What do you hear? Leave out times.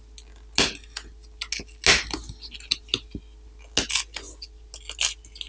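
A plastic pry pick working between a smartphone's thin plastic back plate and its frame, with irregular clicks, crackles and scrapes as the heated adhesive underneath gives way.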